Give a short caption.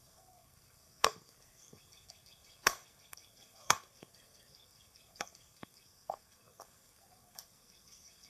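Axe splitting firewood logs.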